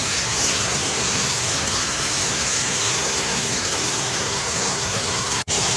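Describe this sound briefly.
Decorative rock-wall fountain: thin streams of water falling and splashing into a shallow pool in a steady rush.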